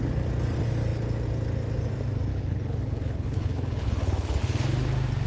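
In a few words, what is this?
vehicle engine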